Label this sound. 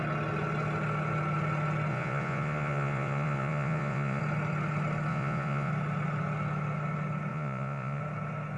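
truck engine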